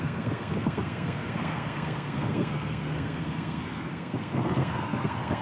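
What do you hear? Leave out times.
Road and traffic noise from driving in close pursuit of an intercity bus, with wind buffeting the microphone.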